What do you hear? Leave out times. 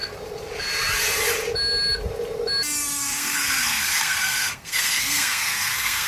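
Electric motors of radio-controlled Huina construction models whining, the pitch gliding down.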